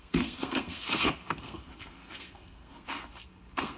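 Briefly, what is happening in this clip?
Footsteps on a concrete path.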